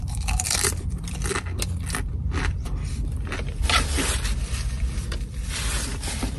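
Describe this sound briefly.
A person biting into and chewing a crunchy deep-fried taco shell close to the microphone: repeated crisp crunches throughout, over a steady low hum.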